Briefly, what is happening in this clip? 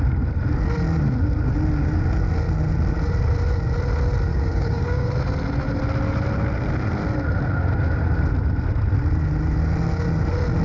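Dirt-track race car engine running hard at racing speed, heard from inside the cockpit.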